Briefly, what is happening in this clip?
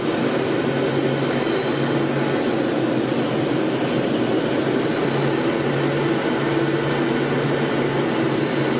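Steady drone of aircraft engines and airflow, as heard aboard an aircraft flying in formation.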